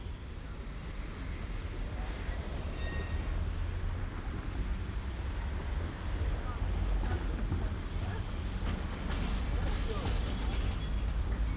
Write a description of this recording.
strassen- und bahnverkehr am stärksten befahrenen platz von köln - aufnahme: morgens, soundmap nrw: